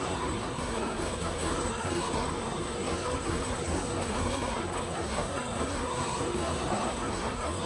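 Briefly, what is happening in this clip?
Automatic bottle filling and packing line running, with a steady machine and conveyor noise.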